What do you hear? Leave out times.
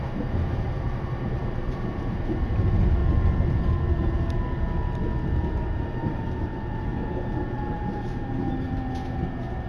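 Electric train running on the rails, heard from inside the carriage, with a steady low hum and track noise.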